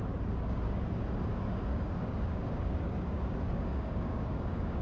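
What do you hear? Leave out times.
Steady, loud machinery din of a ship's engine room, many machines running together with no change, with faint steady whines over a deep rumble.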